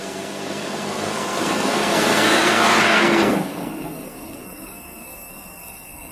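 A car passing along a dirt road: engine and tyre noise swells to a loud peak about two and a half seconds in, then drops away sharply, leaving a faint steady hiss.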